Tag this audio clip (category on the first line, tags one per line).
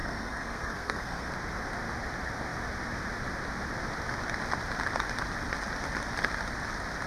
Soundscapes > Nature
weather-data
modified-soundscape
soundscape
natural-soundscape
field-recording
nature
sound-installation
phenological-recording
raspberry-pi
alice-holt-forest
Dendrophone
artistic-intervention